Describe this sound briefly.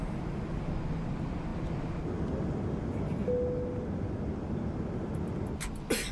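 Steady rush and hum of air and engine noise on the flight deck of an Airbus A380 on approach.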